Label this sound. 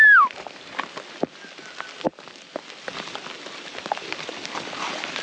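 whistle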